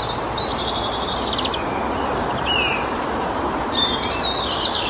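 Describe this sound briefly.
Small songbirds chirping and twittering throughout.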